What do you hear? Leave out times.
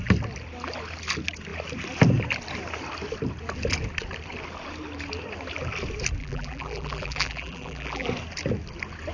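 Kayak paddle strokes splashing and water lapping against a plastic sit-on-top kayak's hull, with scattered sharp knocks.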